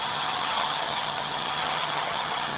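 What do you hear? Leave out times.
Steady, even hiss of rushing air or noise that does not change, with no distinct events.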